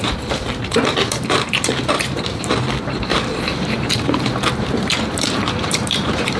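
Close-up chewing and crunching of crispy air-fried lechon kawali, the pork belly's crackling skin breaking into a steady run of irregular sharp crunches.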